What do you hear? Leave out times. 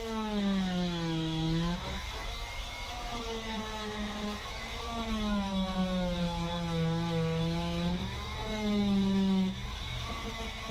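Corded oscillating multi-tool with a scraper blade, scraping old carpet off a fibreglass boat deck. Its motor runs continuously.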